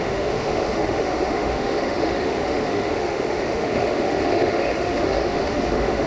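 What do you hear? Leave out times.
Steady distant rumble of an approaching Sulzer-engined 060-DA (LDE2100) diesel locomotive hauling a freight train.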